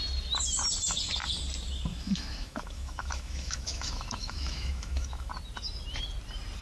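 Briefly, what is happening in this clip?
Small birds chirping.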